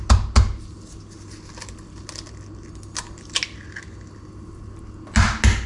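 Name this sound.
egg cracking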